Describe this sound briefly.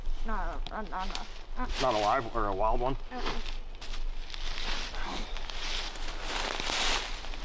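Several people walking through deep dry leaf litter: a steady crackling rustle of crunching leaves.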